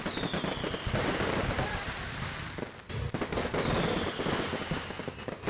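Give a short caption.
Fireworks going off at close range.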